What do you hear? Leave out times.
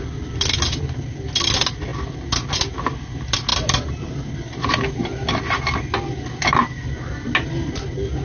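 Ratchet wrench clicking in short, irregular runs as a swing-arm bolt is loosened and backed out, with light metallic clinks of the tool and bolt.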